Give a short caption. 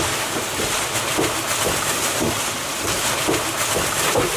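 Water rushing and splashing: a steady hiss with many irregular splash hits.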